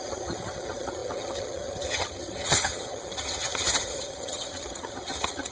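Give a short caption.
Turkeys and chickens moving about in a coop.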